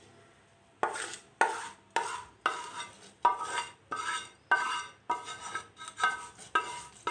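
A metal spoon scraping and knocking against a small metal pan as a ghee tempering is scraped out of it. The knocks start about a second in and come roughly twice a second, each ringing briefly.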